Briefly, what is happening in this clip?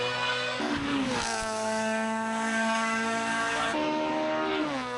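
Hill-climb racing cars, among them an open sports prototype, running hard at high revs up the course.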